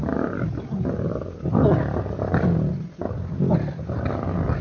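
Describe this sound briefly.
A pride of lions snarling and growling as they squabble over a zebra kill, fighting each other for a place at the carcass.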